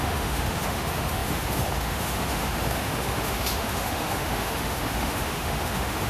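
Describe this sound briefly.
Steady rain falling on wet, puddled pavement, an even hiss of many drops with a few single drops ticking out now and then.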